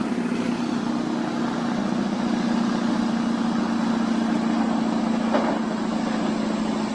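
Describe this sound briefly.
Heavy truck's diesel engine running steadily as it pulls a lowboy trailer loaded with an excavator past and away.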